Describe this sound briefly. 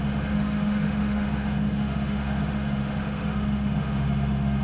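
Piston engine and propeller of a single-engine light airplane droning steadily in cruise, heard inside the cabin, with a low even hum and no change in power.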